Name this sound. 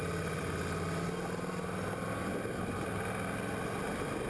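motorcycle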